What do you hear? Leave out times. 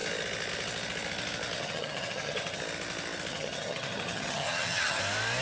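Stihl MS250 two-stroke chainsaw running loudly, its engine revving up and down several times with steadier stretches at high speed between.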